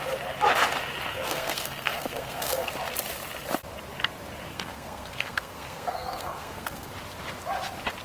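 Footsteps of several people walking on pavement, a run of irregular scuffs and clicks, the sharpest about 0.5, 2.5 and 3.5 seconds in. Faint animal calls sound in the background.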